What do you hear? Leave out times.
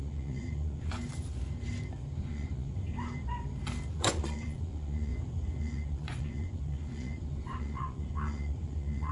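Light clicks and taps from a plastic paint bottle and a resin tumbler being handled, scattered over a steady low hum with a faint regular pulse.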